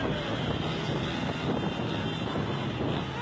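Several motorbike and rickshaw engines run at speed, with wind rushing over the microphone. The result is a dense, steady road noise.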